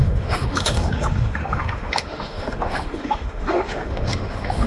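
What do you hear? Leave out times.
Canoe being paddled: faint, irregular splashes and drips of the paddle in the water with scattered light clicks, over a low steady rumble.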